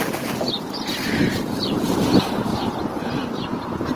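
Wind gusting over a phone's microphone outdoors, with faint short high-pitched ticks scattered through it.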